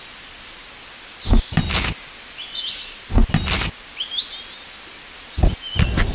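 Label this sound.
handling knocks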